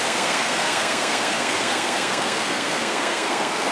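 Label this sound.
river rapids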